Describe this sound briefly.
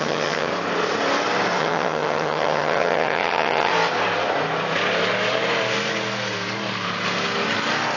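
Several dirt-track modified race cars racing, their engines running hard at once, each note rising and falling as the drivers accelerate and lift through the turn.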